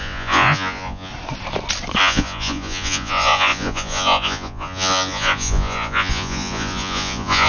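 Dog panting with a wooden stick gripped in its mouth: short irregular breaths, with scattered clicks and crunches as its teeth work on the wood.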